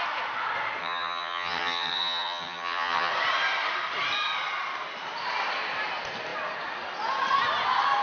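Girls' voices calling out across an echoing gym during a volleyball match, with the thuds of a volleyball bouncing or being struck on the court.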